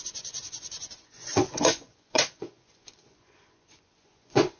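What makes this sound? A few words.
marker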